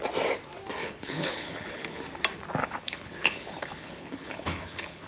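Close-miked chewing and mouth sounds of a person eating rice with chickpea and paneer curry by hand: soft wet smacks with scattered sharp clicks.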